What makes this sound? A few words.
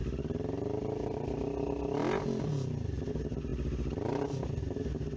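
motorcycle exhaust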